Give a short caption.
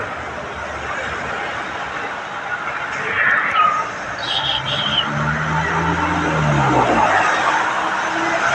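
Street traffic: a pickup truck drives past close by.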